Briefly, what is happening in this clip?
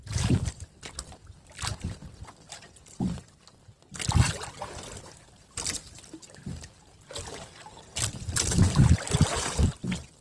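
Water lapping and sloshing against the hull of a small fishing boat.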